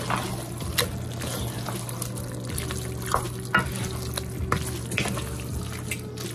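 Wooden spoon stirring tomato sauce into browned ground meat in a large metal pot, with scraping and several sharp knocks of the spoon against the pot, over a low steady hum.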